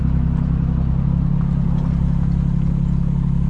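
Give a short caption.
Engine of a miniature diesel-type locomotive running steadily.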